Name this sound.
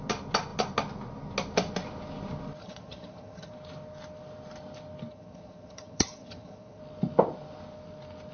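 spatula scraping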